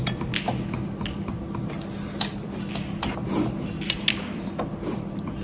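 Scattered, irregular light clicks over a low steady hum.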